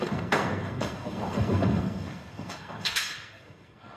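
Hand-to-hand fighting against an attacker in a padded protective suit: blows thudding on the padding and boots scuffling on a wooden floor, with several sharp thumps, the loudest about half a second in.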